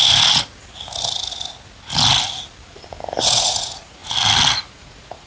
Sound effects > Human sounds and actions
#0:02 snore